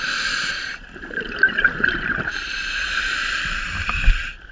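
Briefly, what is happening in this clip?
Scuba diver breathing through a regulator underwater.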